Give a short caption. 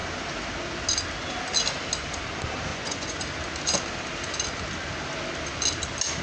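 Scattered light metallic clicks and clinks, about eight spread irregularly, as a chrome handlebar stem is handled and slid into a tricycle's steering tube, over a steady background hiss.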